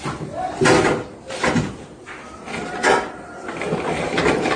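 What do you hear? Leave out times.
Sewing machine stitching layered frock fabric.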